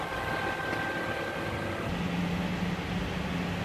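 Small cabin fans running with a steady airy whir and a thin high tone. About two seconds in, the thin tone fades and a steady low hum takes over.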